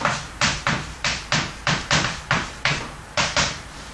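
Chalk tapping and scratching on a chalkboard as a line of maths is written: a quick, irregular run of short sharp strokes, about three or four a second.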